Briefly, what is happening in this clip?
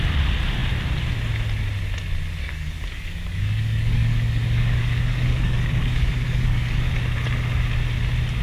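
Car engine running as it drives along a gravel road.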